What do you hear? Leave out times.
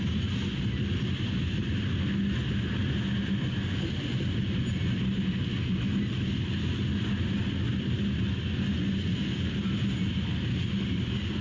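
Loaded coal cars of a CSX freight train rolling past: a steady rumble and hiss of steel wheels on the rails, even throughout with no clear clacks or breaks.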